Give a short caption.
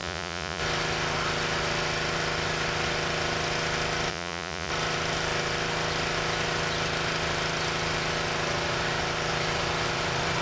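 Pressure washer running steadily, a constant droning hum with a few fixed low tones and their overtones.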